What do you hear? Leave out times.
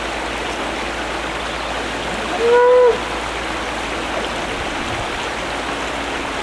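A shallow river flowing steadily over its stony bed.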